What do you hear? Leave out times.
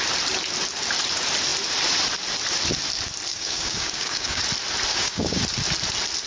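Heavy rain falling steadily, pattering on puddles, plants and wet ground.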